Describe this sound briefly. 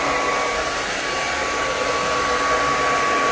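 Hair dryer running steadily, blowing poured acrylic paint outward across a canvas. A steady rush of air carries a thin whine.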